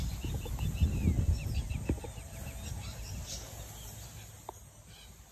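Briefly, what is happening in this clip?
Outdoor ambience.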